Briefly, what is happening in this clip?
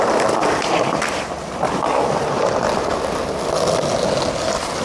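Skateboard wheels rolling steadily on concrete.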